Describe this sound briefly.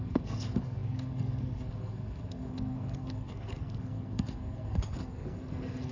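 A steady low mechanical hum, like an idling engine, with scattered sharp metallic clicks and scrapes as a flat pry bar works under an asphalt shingle tab to loosen its nails.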